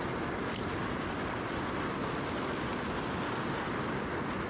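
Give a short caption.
Small mountain stream tumbling over rocks in little cascades: a steady rush of running water.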